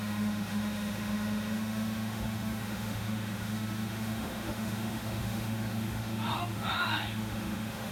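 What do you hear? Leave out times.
Pontoon boat's outboard motor running steadily under tow load, a constant low hum over the rush of the wake and wind on the microphone.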